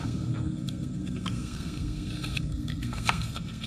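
Blue painter's tape being peeled off a plastic interior trim panel: scattered small crackles and ticks, the sharpest about three seconds in, over a steady low hum.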